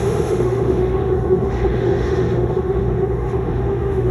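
Steady mechanical hum of a motorized paint spinner turning a freshly poured coaster.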